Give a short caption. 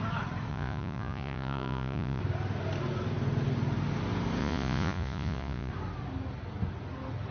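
A steady low rumble like road traffic, with indistinct voices in the background.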